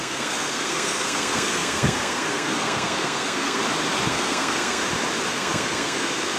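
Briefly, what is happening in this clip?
Ocean surf washing on a beach: a steady rush of water that slowly swells and eases.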